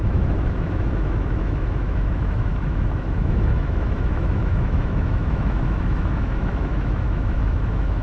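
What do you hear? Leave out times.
A vehicle driving on a paved road, its engine and tyres making a steady low rumble.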